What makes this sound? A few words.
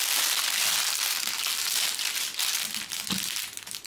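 plastic bag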